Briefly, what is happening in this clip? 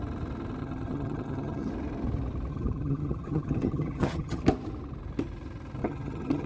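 Steady low engine-like drone.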